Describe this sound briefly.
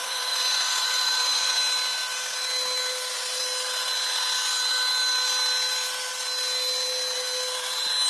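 Makita router running as the spindle of a desktop CNC, making a surfacing pass with a quarter-inch bit to reduce the thickness of a hardwood blank. A steady motor whine over the noise of the bit cutting wood, swelling and easing slightly as the bit moves across the stock.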